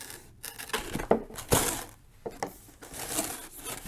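A cardboard box being handled and turned over on a table: rustling and scraping with a few sharp knocks.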